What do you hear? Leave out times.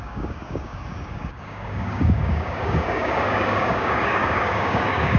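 Iveco Daily camper van driving along a road.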